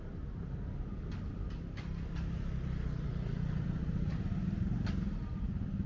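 Street traffic with motorcycle engines running close by, growing louder through the middle as they pass, and a few sharp clicks.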